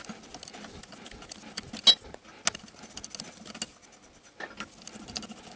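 Light metal clicks and clinks from a socket wrench on wheel lug nuts and from the loose nuts being handled as a car wheel's nuts are spun off, with a few sharper clicks among faint rustling.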